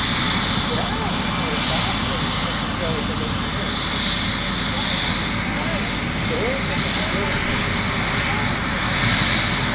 Vasaknos, Lithuania, helicopter
helicopter leaving Vasaknos' manor
7 November 2020, 15:45